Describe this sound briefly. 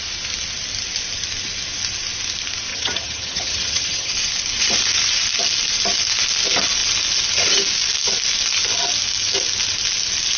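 Bitter gourd and onion pieces sizzling in hot oil in a kadai, stirred with a steel spoon that scrapes and clinks against the pan.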